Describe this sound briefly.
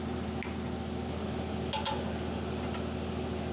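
Light metallic clicks and clinks of hand tools working on small steel gearbox oil-pump parts: a split pin, nuts and fittings.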